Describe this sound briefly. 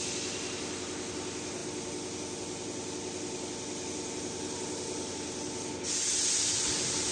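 Workshop machinery running: a steady high hiss over a constant electrical hum.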